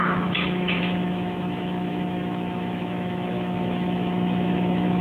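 A steady low electrical hum with fainter steady tones above it, and two faint clicks about half a second and a second in.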